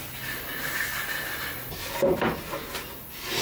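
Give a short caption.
A hand rubbing and sweeping across a hand-planed wooden tabletop.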